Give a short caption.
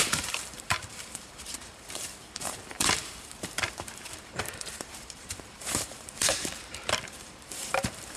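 A large survival knife chopping sticks of wood.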